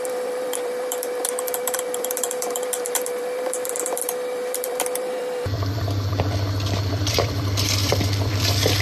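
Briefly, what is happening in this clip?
Light clicks and taps of kitchen utensils and a spice box against a ceramic bowl, over a steady hum.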